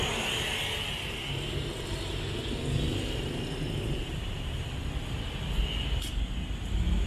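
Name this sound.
street traffic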